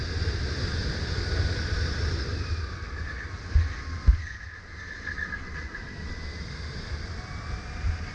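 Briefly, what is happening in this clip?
Sodi RSX2 electric kart's motor whining, its pitch rising and falling with speed through the corners, over a low rumble with frequent sharp knocks.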